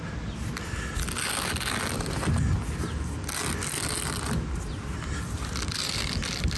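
Soft vinyl roll-up tonneau cover being rolled up by hand along the pickup bed rails: three rustling, scraping swishes about two seconds apart.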